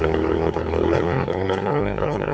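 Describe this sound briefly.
Turbocharged Toyota GR86 flat-four engine breathing through a freshly fitted Tomei exhaust, just after starting: the revs flare briefly.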